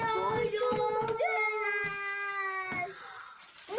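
A young girl's voice holding one long, high, drawn-out note like a sung exclamation, ending about three seconds in, with a few light crinkles of plastic packaging being handled.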